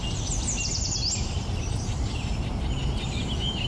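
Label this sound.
songbird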